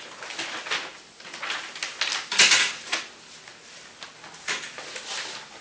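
Paper sheets being handled and shuffled on a table close to the microphones, in a string of short rustling bursts, the loudest a little under three seconds in.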